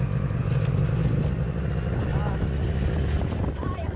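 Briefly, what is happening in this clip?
Small engine of a kuliglig, a motorised pedicab-style cart, running steadily while being ridden in traffic, its low drone heard from on board.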